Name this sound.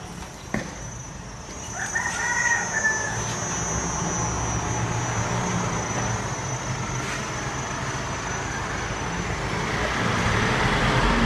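rooster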